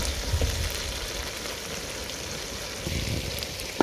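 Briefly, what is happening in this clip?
Onions and frog pieces sizzling steadily in a metal pot over a wood fire, stirred with a ladle.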